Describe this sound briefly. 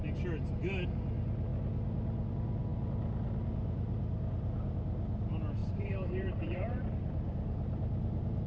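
Semi-truck diesel engine running at low speed, heard from inside the cab as a steady low drone.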